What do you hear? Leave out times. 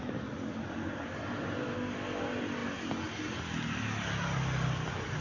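Steady road traffic noise.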